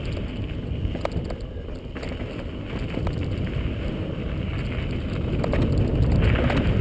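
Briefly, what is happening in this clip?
Mountain bike descending a dirt and rock singletrack: a steady rush of wind on the microphone and tyres rolling over dirt, with scattered sharp knocks and rattles from the bike over rocks.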